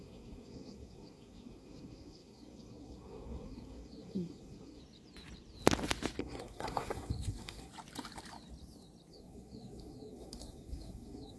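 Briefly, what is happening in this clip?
Small birds chirping over and over against a low outdoor rumble.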